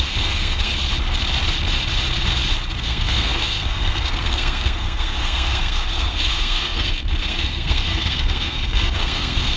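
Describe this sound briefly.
BMW R 1200 GS Adventure's boxer-twin engine running under way, its pitch rising and falling with the throttle, under heavy wind noise on the microphone.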